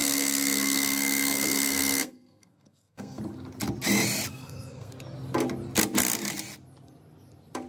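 A small power tool runs steadily for about two and a half seconds and stops. Irregular knocks and clicks of hand work on metal parts follow.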